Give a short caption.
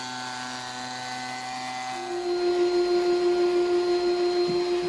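DeWalt thickness planer running.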